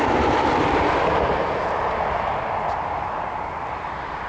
Ul. Ljudevita Gaja, Gojanec, Croatia - Varazdin bypass
Cars driving by on a Varaždin bypass road. A person walking on a gravel road. Recorded with Zoom H2n (MS, handheld).